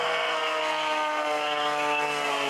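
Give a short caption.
An Edge 540 aerobatic plane's six-cylinder Lycoming piston engine and propeller drone as it flies past.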